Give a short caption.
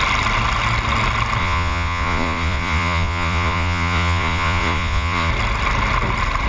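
Demolition derby car's engine running loud through open exhaust stacks poking up through the hood, heard from inside the car, revving up and down as it drives.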